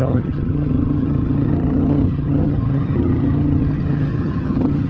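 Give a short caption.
Honda CRF250F dirt bike's single-cylinder four-stroke engine running steadily as it is ridden along a dirt track, its pitch rising and falling slightly with the throttle.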